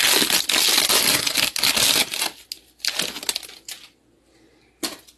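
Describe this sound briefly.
Clear plastic wrapper of a hanger pack of baseball cards crinkling and tearing as it is peeled off the stack.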